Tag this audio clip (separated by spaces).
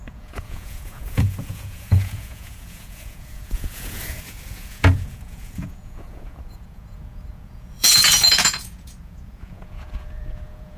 glass field-recording fall jars